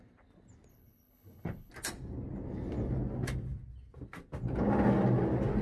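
VW T25 sliding side door rolling along its track and shutting with a sharp, loud clunk near the end.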